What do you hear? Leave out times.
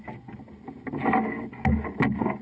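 Irregular knocks and thumps on a boat's deck from people moving about and handling gear close to the camera.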